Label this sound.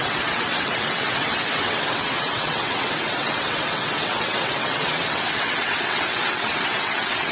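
falling water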